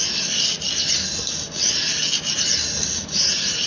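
Steel knife blade stroked along a 600-grit sharpening stone: about five slow, even scraping strokes, each a little under a second, with brief breaks between. This is the edge being abraded on one side until a burr forms on the opposite side.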